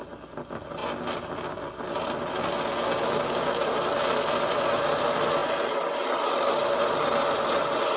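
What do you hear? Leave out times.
Mainstays single-serve coffee maker heating plain water on a flush cycle: scattered pops and crackles build up.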